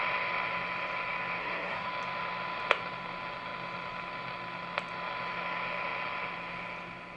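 A Super Star SS-158FB4 CB radio's speaker plays a very weak, fully modulated signal-generator signal: a steady test tone heard through receiver static. This shows the receiver still picking up a signal at 130. Two faint clicks come about two and a half and four and a half seconds in, and the static eases off near the end.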